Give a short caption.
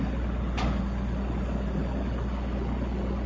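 Rear-loading garbage truck idling with a steady low hum, with scattered sharp clicks and knocks.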